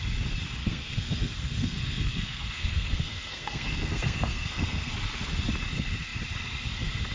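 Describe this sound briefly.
Riding noise from a mountain bike on a dirt trail: wind rushing over the handlebar-mounted microphone and tyres rolling over dirt, with many small rattles and clicks from the bike.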